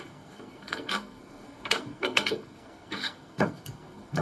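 Irregular light clicks and taps from a 3D printer's bed carriage being handled while its V-wheel eccentric nuts are checked and adjusted for looseness.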